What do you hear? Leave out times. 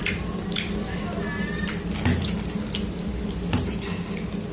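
A person eating ramen noodles with a fork from a glass bowl: slurping and chewing with scattered sharp clinks of the fork, over a steady low hum.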